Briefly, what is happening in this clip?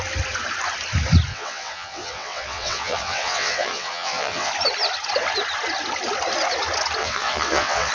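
Water flowing along a narrow earth-banked ditch, a steady trickling and splashing.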